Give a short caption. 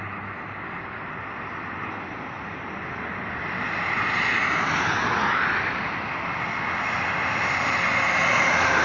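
Highway traffic passing close by, trucks and cars: tyre and diesel engine noise swells as each vehicle nears and fades as it goes.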